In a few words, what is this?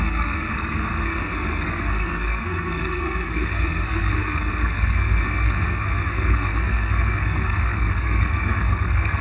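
tractor engine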